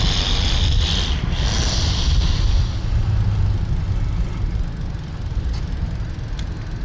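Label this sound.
wind noise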